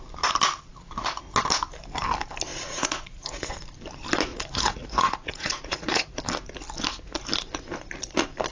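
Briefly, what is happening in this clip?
Chunks of eating chalk coated in a creamy sauce bitten and chewed close to a microphone.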